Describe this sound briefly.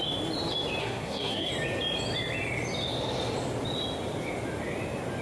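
Several songbirds singing together.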